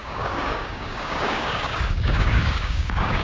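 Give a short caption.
Skis sliding and scraping through soft spring corn snow while skiing moguls.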